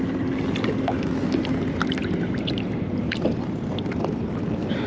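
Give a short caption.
Steady low hum of a boat's motor.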